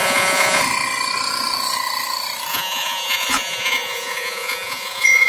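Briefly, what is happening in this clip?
Small portable 12-volt tyre inflator running steadily, its piston motor buzzing as it pumps air into a car tyre.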